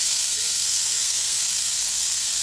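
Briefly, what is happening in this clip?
Flour-coated shishamo frying in hot oil in a pan.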